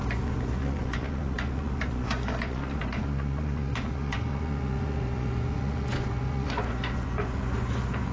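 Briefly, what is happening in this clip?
Excavator engine running steadily under load while digging, its note stepping up and down a few times.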